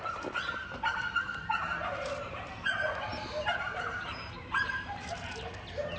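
Dogs whining and yipping: a series of high, drawn-out cries, some overlapping.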